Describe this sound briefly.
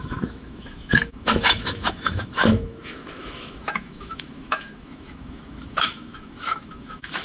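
Scattered light metallic clinks and knocks as an aluminium cylinder head is worked onto its studs and pushrod tubes on a VW Type 1 air-cooled engine.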